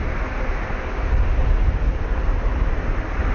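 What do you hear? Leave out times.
Twin-engine jet airliner noise with a strong low wind rumble on the microphone.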